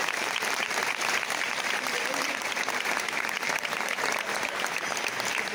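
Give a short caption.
A large crowd applauding steadily.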